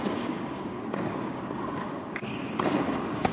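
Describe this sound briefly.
Tennis ball bouncing on an indoor hard court, with footsteps and scattered sharp knocks over the steady background of a large hall.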